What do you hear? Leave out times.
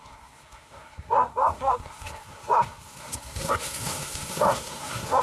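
A dog barking in short single barks.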